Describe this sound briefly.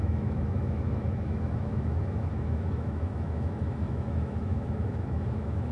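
A vehicle running: a steady low rumble that stays even throughout, with no breaks.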